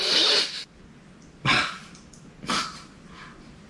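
A man's short, breathy huffs, with stifled laughter and strain, spaced about a second apart; the loudest comes at the very start. He is forcing them out through the pain of a sore, freshly vaccinated arm.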